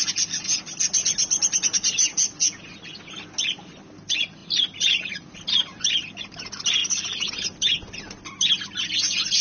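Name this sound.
budgerigar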